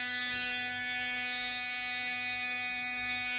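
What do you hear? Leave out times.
Battery-operated toothbrush buzzing steadily with a high-pitched electric hum.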